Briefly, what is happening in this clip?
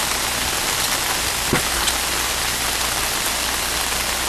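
Steady rain falling on wet pavement, with a few brief knocks now and then.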